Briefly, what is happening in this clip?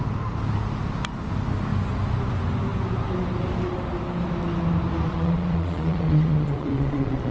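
A motor vehicle engine running steadily, a low drone that shifts slightly in pitch.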